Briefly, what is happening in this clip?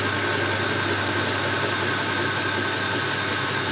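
Electric belt grinder running steadily with a motor hum, its abrasive belt grinding forged steel, a spear head, with a few faint brief ticks.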